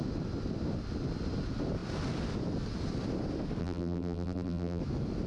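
Wind rushing over the microphone of a Yamaha FZ motorcycle ridden at highway speed: a loud, steady rumble.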